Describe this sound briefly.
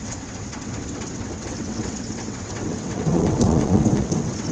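Heavy downpour hissing steadily, with repeated rolls of thunder rumbling low over it.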